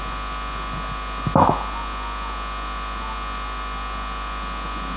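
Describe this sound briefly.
Steady electrical hum on the microphone and sound-system feed.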